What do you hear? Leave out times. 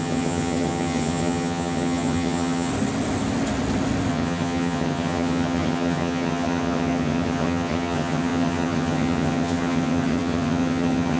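Rubber hose extrusion line running: a steady mechanical hum from the extruder drive and line machinery, with a low steady tone and a fainter higher one.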